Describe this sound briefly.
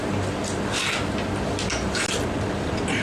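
People biting and chewing fresh watermelon quickly: an irregular run of short, wet crunches and slurps, with a steady low hum underneath.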